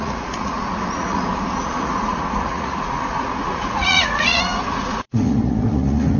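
A tabby cat gives one short meow about three and a half seconds in, over faint steady outdoor background.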